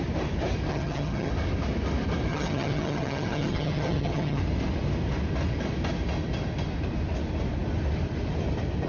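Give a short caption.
Freight train cars rolling past close by: a steady, loud rumble of steel wheels on the rails, with wheel clacks over the rail joints.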